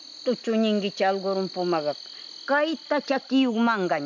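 A woman speaking in Pastaza Quichua, pausing briefly midway, over a steady high-pitched drone of rainforest insects.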